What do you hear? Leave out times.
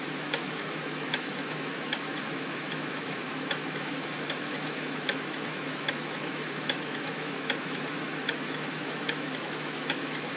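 Weeden #34 toy steam engine running slowly.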